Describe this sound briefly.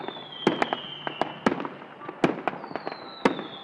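Fireworks display: a rapid, irregular string of sharp bangs and cracks from bursting shells.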